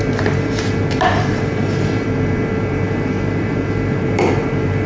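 A metal spoon clinks sharply twice against a small ramekin as Greek yogurt is scooped in, with a few lighter ticks before the first clink, over a steady electrical hum.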